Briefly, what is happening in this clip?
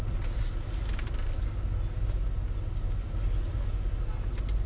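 Car driving in city traffic, with a steady low rumble of engine and road noise.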